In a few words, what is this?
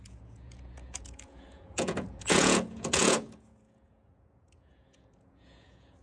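cordless drill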